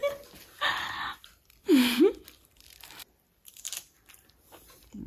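Person biting into and chewing a shawarma with raw green chilli, crunching as they eat, with a short vocal sound about two seconds in.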